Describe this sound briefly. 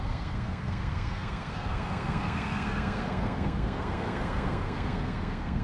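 Street traffic rumble with wind on the microphone.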